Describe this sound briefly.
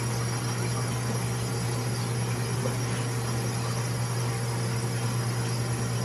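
Steady low electric hum with an even hiss over it, from a fan running without change.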